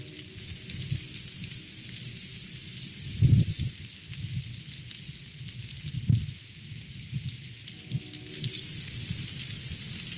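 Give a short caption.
Strong wind gusting on an outdoor microphone in a tree, a steady rushing hiss over a low rumble.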